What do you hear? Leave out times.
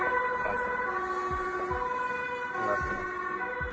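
Emergency vehicle two-tone sirens.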